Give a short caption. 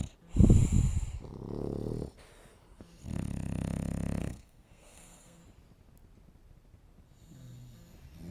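Sleeping bulldog snoring.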